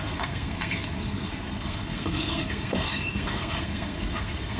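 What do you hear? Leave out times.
Scattered single knocks and scrapes of a Chinese cleaver on a plastic cutting board as chopped celery is gathered and pushed into a steel bowl.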